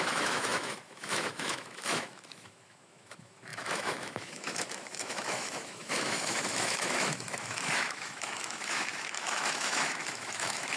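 Close rustling and crinkling of plastic sheeting and containers being handled, in uneven surges with a short lull about two and a half seconds in.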